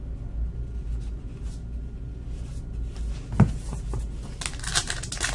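A few seconds of near quiet with one light tap, then, in the last second and a half, the wrapper of a 2017 Topps Archives baseball card pack crinkling and tearing as it is ripped open.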